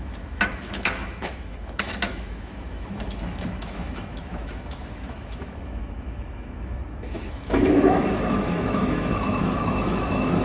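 A few sharp metallic clicks and knocks as a cutting tool is set and the tool post tightened, then, about seven and a half seconds in, a large engine lathe comes in suddenly, spinning the heavy suspension strut barrel and running steadily with a held whine.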